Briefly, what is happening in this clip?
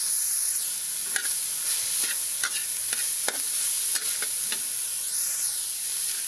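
Ground meat, onions and diced vegetables frying in a hot steel wok, stirred and scraped with a metal spatula: a steady sizzle with frequent scrapes and clicks of metal on the pan.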